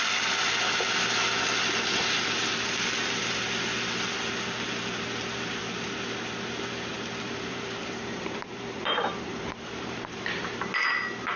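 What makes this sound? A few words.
sizzling beer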